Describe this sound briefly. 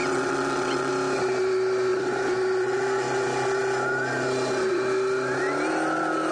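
SkyTrak telehandler engine running steadily under load while its hydraulics lift and carry a bundle of steel beams on the forks.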